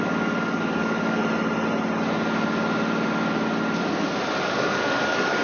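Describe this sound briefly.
Steady whirr of an FS E.656 electric locomotive's cooling blowers running while it stands at the platform, with a higher steady whine on top.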